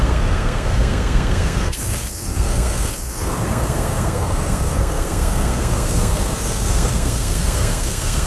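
Steady hiss of compressed air that starts abruptly about two seconds in and breaks off briefly near the end, over a steady low hum.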